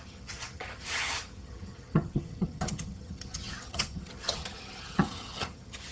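Painter's tape being peeled off and crumpled in gloved hands: a short rustle about half a second in, then scattered sharp crackles and clicks.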